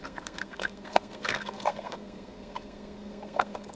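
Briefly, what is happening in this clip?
Plastic wiring-harness connectors and wires being handled and plugged together.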